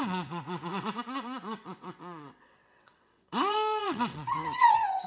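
A kazoo buzzing, its held note sliding down into a wobbling warble, then another kazoo note after a short silence about three seconds in. Near the end a German Shepherd answers with a high, wavering whine.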